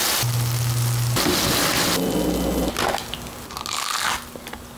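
Churros sizzling as they deep-fry in hot oil, then a few sharp crunching cracks around two and a half and three and a half seconds in.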